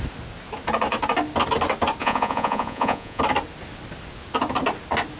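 Keys being pressed on a Commodore PET 4032 keyboard: a quick run of faint clicks over the first half, then a few separate key presses later on.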